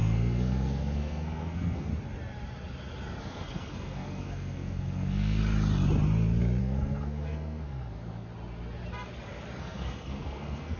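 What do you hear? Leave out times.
Race-convoy vehicles, a team car, ambulances and vans, drive past close by on a wet road: three loud pass-bys, each engine note dropping in pitch as it goes by, with tyre hiss off the wet tarmac.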